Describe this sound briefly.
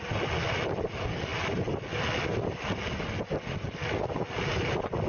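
Wind buffeting the camera's microphone while riding along a road, a continuous gusting rush with a low rumble underneath.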